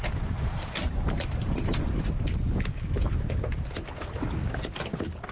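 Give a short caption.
A freshly landed sheepshead flopping and slapping on a fiberglass boat deck.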